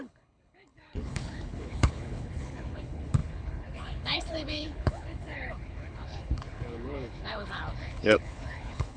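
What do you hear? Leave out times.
Beach volleyball play.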